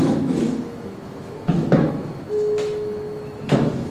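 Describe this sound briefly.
Rough scraping and rubbing noises.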